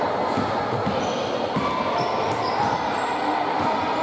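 A basketball being dribbled, bouncing repeatedly on an indoor court floor, with faint shouts of players in the background.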